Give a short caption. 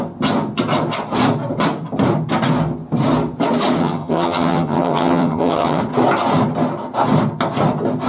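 Body filler being shaved by hand with a cheese-grater file (a Surform-type rasp), rough-shaping the filler over a wheel arch with repeated scraping strokes.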